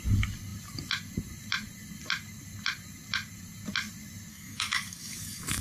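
Samsung Galaxy A17 5G's keypad touch sounds as a PIN is tapped in on the lock screen: six short, sharp clicks evenly spaced, a little under two a second, then a quick pair of clicks near the end. A soft low thump comes just before the clicks start.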